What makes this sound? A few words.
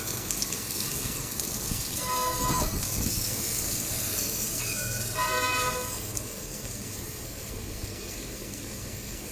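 tram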